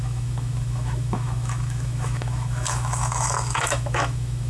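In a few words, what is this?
plastic printer cover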